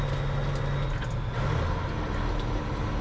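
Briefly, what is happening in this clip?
Peterbilt 379's Caterpillar diesel engine drones steadily inside the cab while the truck drives at road speed.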